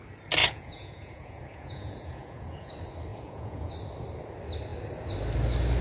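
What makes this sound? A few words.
camera shutter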